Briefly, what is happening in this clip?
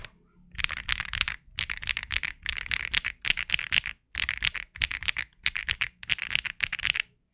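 Continuous typing on a mechanical keyboard with lubed Akko Cream Blue V3 tactile switches, an FR4 plate, GMK keycaps and no case foam: quick runs of keystrokes with a few brief pauses.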